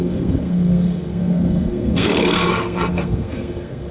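A short, breathy vocal sound from a man, like a grunt or snort, about halfway through, over a faint steady low hum.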